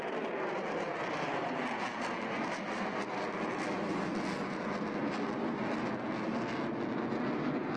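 F-16 fighter jet flying overhead: loud, steady jet engine noise with a slowly sweeping, phasing tone as the aircraft passes.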